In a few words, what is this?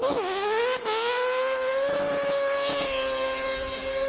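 rotary engine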